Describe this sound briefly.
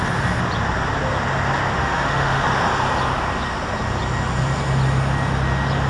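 Urban road traffic: vehicles passing on the street.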